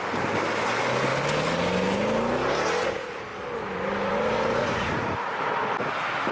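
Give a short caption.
Twin-turbo 427 V8 of a Lingenfelter C6 Corvette, driving and accelerating past, its engine note rising in pitch as it revs. It is heard in several short clips that change abruptly.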